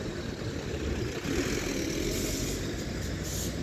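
Mercedes-Benz OH 1621 city bus driving past at close range: diesel engine rumble and tyre noise over surrounding bus traffic, with two brief hisses, one about halfway and one near the end.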